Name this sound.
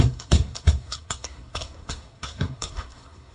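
brayer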